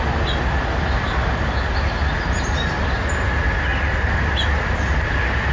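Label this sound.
outdoor ambience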